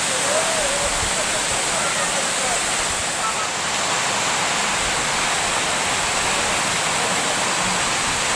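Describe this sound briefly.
Waterfall pouring down rock slabs into a pool: a steady, loud rush of falling water that does not let up.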